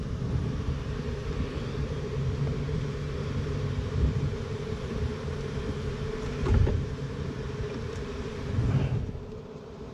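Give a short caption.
Wooden hive frames being lifted and handled.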